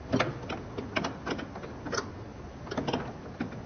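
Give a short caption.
A wrench tightening the jam nut on an aileron pushrod rod end.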